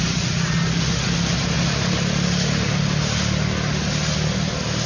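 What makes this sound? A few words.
vehicle engine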